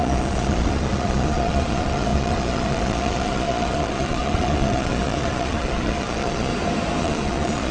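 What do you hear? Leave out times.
DB ICE high-speed train rolling slowly past.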